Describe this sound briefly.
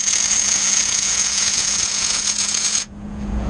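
MIG welding on steel unistrut channel.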